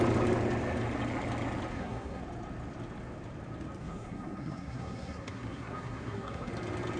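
The 1931 Frigidaire refrigerator's compressor and its electric drive motor running steadily on a fresh R-152a charge, a quiet mechanical hum that dips a little after the first couple of seconds and grows again near the end.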